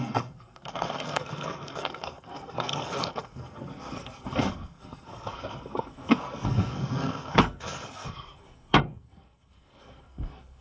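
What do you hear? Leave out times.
Handling noise of a phone camera rubbing and scraping against fabric and plastic in irregular bursts.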